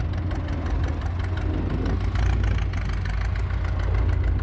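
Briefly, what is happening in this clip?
Ford four-wheel-drive diesel tractor with a loud exhaust pipe, running under load as it pushes soil with its front dozer blade: a steady, deep engine note with a rapid exhaust beat.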